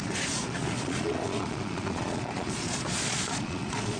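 Cardboard shipping box being opened by hand, its flaps scraping and rustling, with a longer, louder scrape about three seconds in.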